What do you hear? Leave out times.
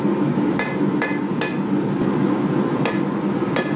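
Hand hammer forging a red-hot bar of 1095 carbon steel on an anvil.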